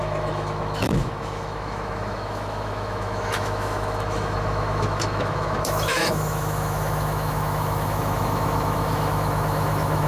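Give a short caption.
A Detroit Diesel two-stroke truck engine idling steadily.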